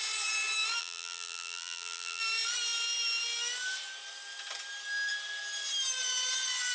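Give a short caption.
Woodworking power tools cutting pine boards, in short clips cut together. A miter saw spins up with a rising whine and runs.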